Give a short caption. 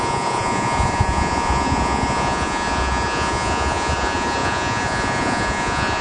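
Total 2000-watt heat gun running steadily: the whine of its fan motor over a rush of blown air.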